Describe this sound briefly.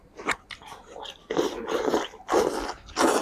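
Close-up eating sounds of fast chewing and biting into a nasi Padang meal.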